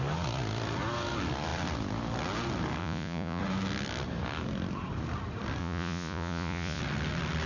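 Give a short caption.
Several race quad (ATV) engines revving hard on a motocross track, their pitches overlapping and rising and falling over and over as the riders accelerate, shift and back off.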